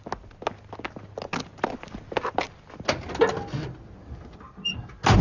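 A run of light knocks and clicks, about three a second, over a faint low hum, then one loud, heavy thump near the end.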